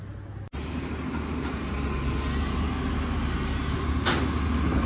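Construction-site noise that starts abruptly under a second in: a steady low rumble of heavy machinery, growing louder, with a sharp knock about four seconds in.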